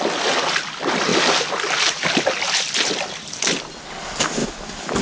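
Shallow river water splashing and sloshing, with irregular splashy steps through the water and mud at the edge.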